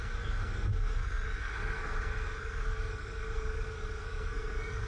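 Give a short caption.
A lowered Mk3 VW Golf driving on the road, heard from a camera mounted low on its flank. Heavy wind buffeting on the microphone, which the owner puts down to the roof racks, mixes with engine and tyre noise.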